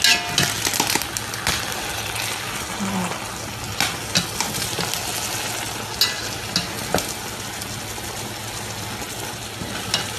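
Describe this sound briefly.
Metal spoon clinking and scraping against a cooking pot in irregular strikes, some of them ringing.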